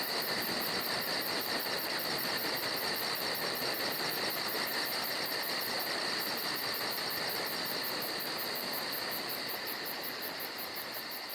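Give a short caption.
A chorus of night insects, crickets, chirring steadily in a fast pulse.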